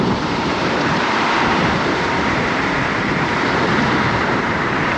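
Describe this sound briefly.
Wind rushing over the microphone, with tyre and road noise, while a Kaabo Wolf King GT electric scooter is ridden fast.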